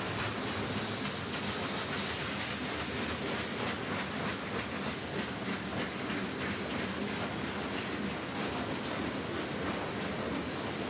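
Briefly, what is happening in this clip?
A freight train of steel covered grain hopper cars rolling steadily past: steel wheels running on the rails make a continuous loud rush laced with many quick clicks.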